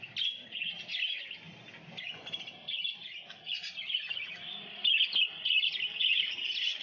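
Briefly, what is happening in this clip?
Budgerigars chattering and warbling without a break, a dense stream of high chirps.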